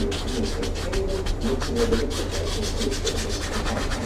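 A 2.5-inch painting brush loaded with oil paint scrubbing back and forth across a canvas, a dry scratchy rasp repeating several times a second.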